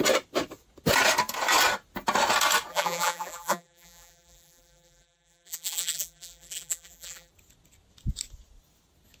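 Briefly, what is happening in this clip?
Glossy slime being handled and mixed with small add-ins.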